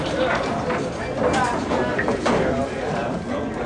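Background chatter of a busy pool hall, with a few sharp clacks of billiard balls striking. The loudest clack comes about two and a half seconds in.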